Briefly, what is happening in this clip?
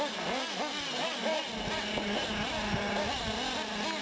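Several 1/8-scale nitro RC trucks' small two-stroke glow engines running around the track, each whining up and down in pitch as it revs and passes.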